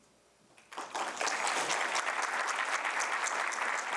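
Audience applauding: a room full of people clapping, starting about a second in after a brief hush.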